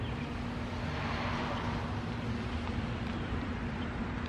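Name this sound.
ambient noise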